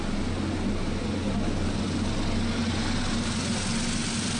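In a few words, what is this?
machine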